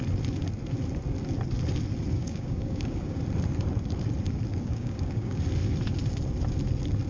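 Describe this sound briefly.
Wind buffeting the microphone of a bicycle-mounted GoPro while riding, a steady low rumble, with scattered light clicks and rattles as the bike rolls over the pavement.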